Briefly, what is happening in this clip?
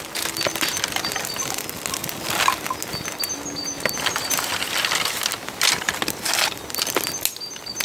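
Handfuls of thin dry twigs laid as kindling onto a small campfire: light rustling and scattered clicks of sticks knocking together.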